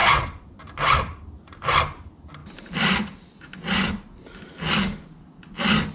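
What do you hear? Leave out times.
Round file rasping across the cutting teeth of a chainsaw chain held in a bench vise, being sharpened by hand tooth by tooth.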